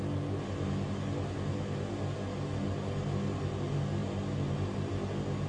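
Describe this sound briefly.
Ventilation fan running steadily: an even rush of moving air over a low hum with a few held tones.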